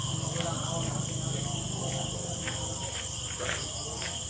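Crickets trilling steadily and faintly in the night, over a low steady hum, with a few faint clicks.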